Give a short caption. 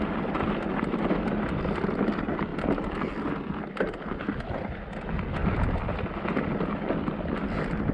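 Cube Stereo Hybrid 160 e-mountain bike riding down a dirt trail: a continuous rumble of tyres over dirt and stones, with frequent clicks and knocks from the bike rattling.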